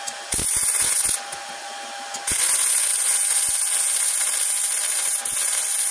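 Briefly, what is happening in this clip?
Electric arc welding on steel angle iron and rebar.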